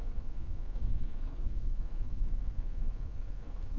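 A low, steady rumble of background noise with no speech over it.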